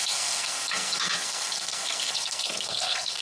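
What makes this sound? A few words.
frying food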